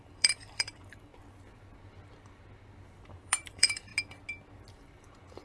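Metal spoon clinking against a glass dish of soup. There are two clinks near the start and a quicker run of three or four about three and a half seconds in, each with a brief ring.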